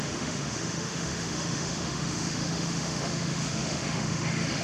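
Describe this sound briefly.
Steady background rumble and hiss of engines or road traffic, swelling and easing slowly, with no distinct animal call standing out.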